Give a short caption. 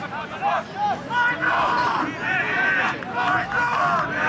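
Several voices at a soccer match shouting and calling out over one another, with low crowd chatter behind.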